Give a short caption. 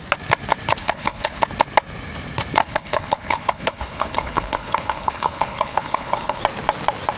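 Kitchen knife on a bamboo cutting board.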